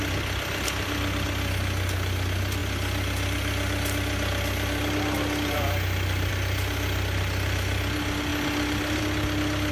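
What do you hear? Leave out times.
Merlo telehandler's diesel engine running steadily with a low hum while its boom lifts the roof off a Land Rover.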